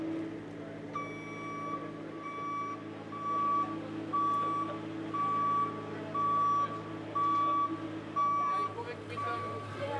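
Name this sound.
road roller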